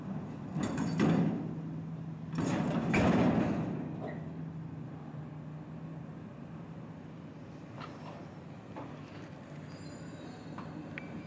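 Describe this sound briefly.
Demolition excavator at work.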